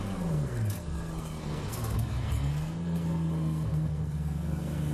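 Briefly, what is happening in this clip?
Race car engine heard from inside the cabin at racing speed, its pitch climbing as it pulls and dropping at each gear change.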